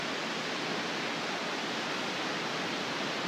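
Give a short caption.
Steady, even rushing of a large waterfall.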